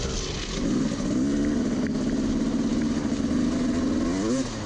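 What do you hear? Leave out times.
Dirt bike engine being ridden, its pitch rising and falling again and again as the throttle is opened and closed.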